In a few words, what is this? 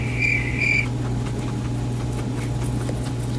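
guinea pig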